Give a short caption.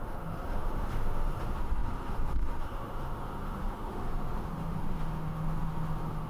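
Mercedes-Benz Citaro C2 city bus standing at a stop with its engine idling: a steady low rumble.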